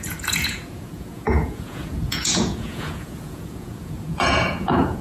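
A brief pour of liquid from a glass cruet into a ceramic chalice at the start, followed by sharp glass clinks as the cruet is set down and its glass stopper handled, the loudest three clinks close together near the end.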